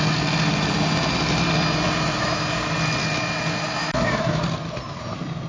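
Electric hand mixer running steadily with a motor whine, its beaters whisking a thin egg, milk and oil batter in a glass bowl. About four seconds in there is a sharp click, after which the motor sound dies away.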